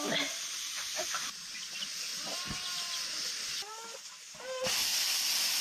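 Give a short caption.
Sheep bleating repeatedly, with scattered clicks and knocks.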